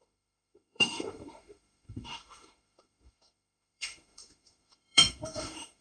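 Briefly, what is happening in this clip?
A metal spoon scraping and clinking against a ceramic bowl of fried rice, with chewing between, in a few short separate bursts.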